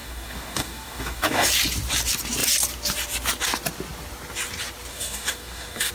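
Paper banknotes rustling and crinkling as they are handled and swapped, in a run of soft scratchy bursts, with a sharp click about three and a half seconds in.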